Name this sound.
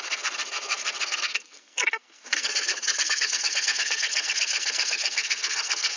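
handsaw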